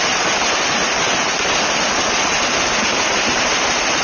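Ground firework going off, throwing sparks: a loud, dense, unbroken crackle and hiss.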